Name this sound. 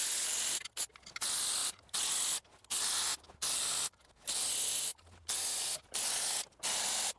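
power ratchet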